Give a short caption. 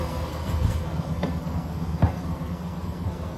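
Diesel engine of a Class 810 railbus idling, heard from inside the railcar as a steady hum.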